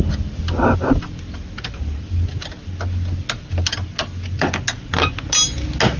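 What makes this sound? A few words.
engine, spanner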